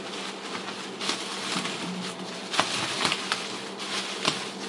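Bubble wrap crinkling and rustling as it is unwrapped by hand, with scattered sharper crackles, over a faint steady low hum.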